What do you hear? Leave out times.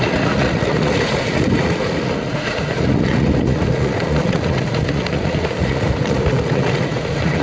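Dog sled runners sliding over snow as the sled is pulled along a trail: a steady rough hiss with many small knocks and scrapes, and wind on the microphone.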